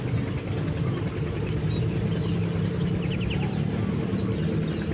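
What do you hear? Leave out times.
A steady low mechanical hum, like a distant engine running.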